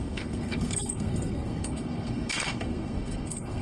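Tarot cards being handled and picked up from a glass tabletop: a few short rustles and light clicks, the sharpest about two and a half seconds in, over a low steady background hum.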